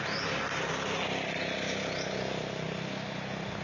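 Engine noise of a passing motor vehicle, swelling to a peak about halfway through and then fading.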